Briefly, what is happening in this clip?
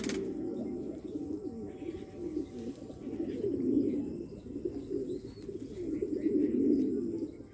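Domestic fancy pigeons cooing over and over, low rolling coos that overlap.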